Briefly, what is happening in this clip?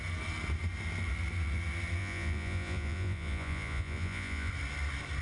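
Racing kart engine heard from on board, revving up and down through a qualifying lap.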